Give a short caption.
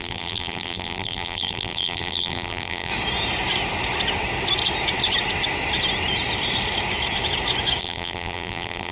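Outdoor wildlife ambience: a steady, high insect trill under a busy scatter of short bird chirps and calls.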